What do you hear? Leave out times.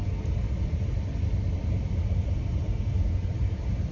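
Steady low rumble of a passenger ferry's engines and hull, heard from on board.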